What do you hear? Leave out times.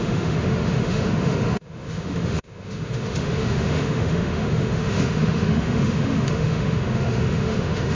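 Steady low rumbling background noise with scattered faint clicks.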